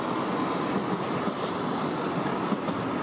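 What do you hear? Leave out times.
Intermodal freight train of pocket wagons loaded with truck trailers rolling steadily past, a continuous noise of wheels running on the rails.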